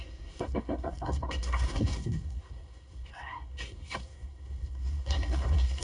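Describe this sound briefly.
Mixed flock of chickens and guinea fowl in a coop: scattered short clucks and chirping calls.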